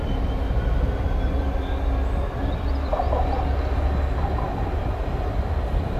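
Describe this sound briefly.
Class 66 diesel locomotive's two-stroke EMD V12 engine running steadily as it creeps forward.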